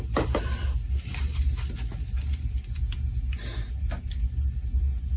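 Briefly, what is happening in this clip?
Plastic model kit parts and wires being handled and fitted together: light rubbing and scraping with small clicks.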